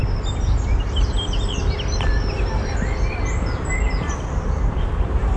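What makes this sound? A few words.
birds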